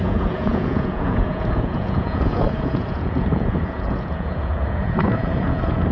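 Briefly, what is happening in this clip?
Class 66 diesel locomotive's two-stroke V12 engine running with a steady low rumble as it hauls a loaded freight train slowly round a curve.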